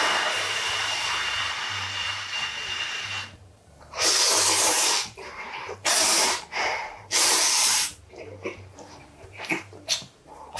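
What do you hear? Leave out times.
Teumsae spicy instant ramen noodles slurped.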